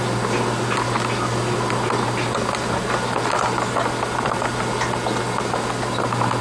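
Handheld camcorder's own noise: a steady low hum with scattered small clicks and knocks from the camera being handled and swung around, the sharpest about a third of the way in.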